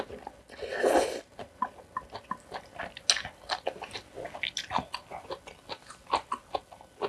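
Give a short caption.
Close-miked mukbang eating of black-bean-sauce (jjajang) noodles: steady chewing with many wet mouth clicks and crunches.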